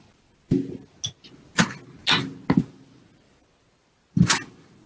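Scattered sharp clicks and knocks, about seven in five seconds, each with a short tail, picked up through a video-call microphone while the screen share changes hands.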